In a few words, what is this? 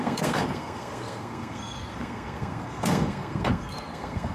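truck tailgate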